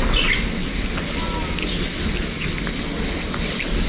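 A cat crunching dry kibble, heard as faint scattered clicks of chewing. Over it an insect chirps in a steady high-pitched pulse about twice a second, above a low background rumble.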